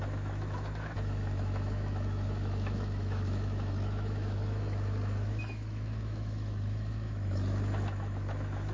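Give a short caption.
Komatsu D20P bulldozer's diesel engine running steadily while the dozer pushes soil.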